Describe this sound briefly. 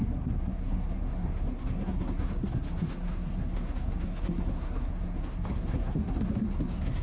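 Cloth rubbing over a leather punched cap-toe shoe in a dry wipe: a quick, continuous run of small scuffs with light knocks as the shoe is handled.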